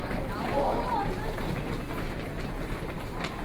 After getting off from the platform go through the underpass railway station, Sony PCM D50 + Soundman OKM II